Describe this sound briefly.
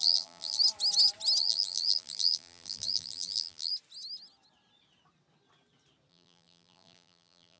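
Munia (bondol) nestlings begging.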